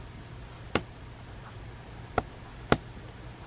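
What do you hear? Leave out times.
Scattered light clicks and taps of handling.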